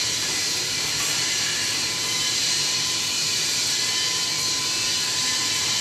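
Steady roar of workshop machinery: a loud, even rushing noise over a low hum, with a thin steady whine.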